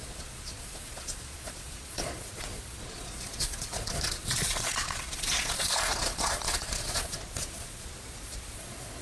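Foil wrapper of a 2018 Donruss Baseball card pack being torn open by hand. It crinkles in a run of short crackles from a few seconds in, loudest about two-thirds of the way through, then dies down to quiet handling.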